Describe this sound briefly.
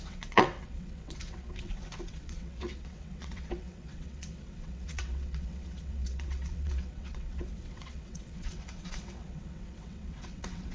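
Scattered light taps and clicks of fingers typing on a phone screen.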